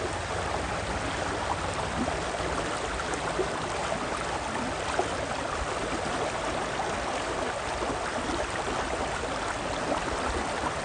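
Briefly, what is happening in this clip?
The River Spree rushing, a steady even noise of flowing water.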